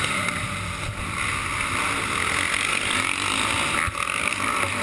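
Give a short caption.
Dirt bike engine revving hard and falling back again and again as the bike races around the track, heard close up from a camera mounted on the bike, with occasional knocks from bumps.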